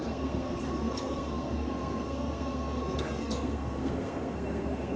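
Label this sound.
espresso machine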